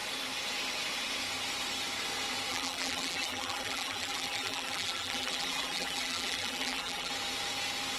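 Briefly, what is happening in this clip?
Band sawmill running, its blade cutting through a teak log.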